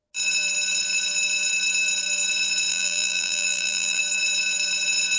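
Electric school bell ringing continuously, a steady bright ring that starts just after the beginning and stops near the end.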